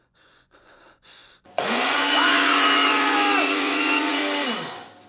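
Breville Blend Active personal blender switching on about one and a half seconds in and blending fruit at a steady pitch for about three seconds, then winding down with a falling pitch and stopping.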